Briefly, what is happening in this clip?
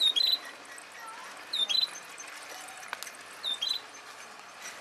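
Songbirds singing: phrases of quick, high, falling notes and a fast rattling trill.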